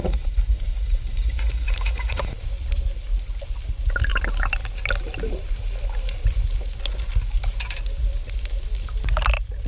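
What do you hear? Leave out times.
Muffled underwater sound picked up through an action camera's waterproof housing: a steady low rumble of water with scattered sharp clicks and taps.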